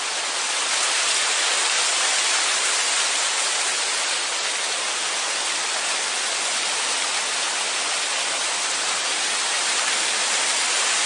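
Wind blowing through grass: a steady, even hiss that swells slightly about a second in.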